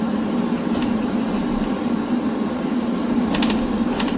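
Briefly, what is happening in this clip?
Steady road and engine noise inside a moving car's cabin.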